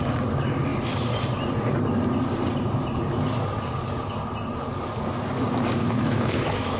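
Rainforest insects chirring steadily at one high pitch, with a lower steady drone under it, a few short faint chirps and a few soft clicks.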